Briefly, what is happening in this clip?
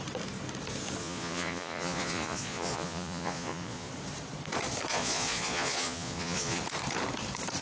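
Clear plastic packaging crinkling and crackling in irregular bursts as it is handled and pulled off plastic toy doll-house furniture.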